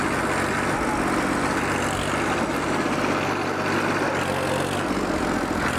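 Farm tractor's diesel engine running steadily while the tractor pulls against a rope held by a team of men.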